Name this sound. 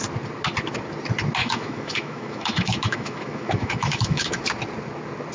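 keyboard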